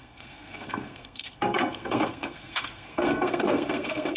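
Cutlery clinking and scraping against a ceramic plate: a string of sharp clicks and short scrapes as food is cut and taken up for a taste.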